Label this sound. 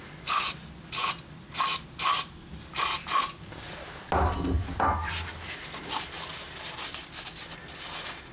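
spray can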